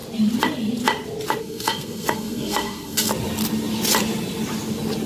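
Kitchen knife slicing a fresh forest bamboo shoot into rings on a round wooden chopping board. Each cut ends in a sharp knock of the blade on the wood, about two a second, stopping about four seconds in.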